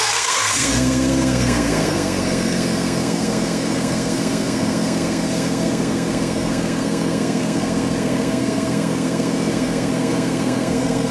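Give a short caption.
2011 Ford Mustang V6's 3.7-litre V6 through its stock Ford mufflers.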